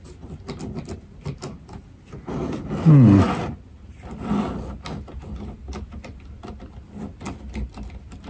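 Light clicks and taps of a Fleischmann N gauge BR 01 model locomotive being handled and pushed by hand along its track, its motor dead though the lights work. About three seconds in comes one brief, louder sound that falls in pitch.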